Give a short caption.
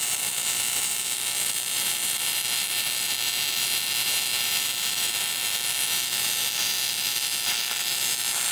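Welding arc buzzing steadily over a constant hum while a crack in an aluminium motorcycle engine case is welded up.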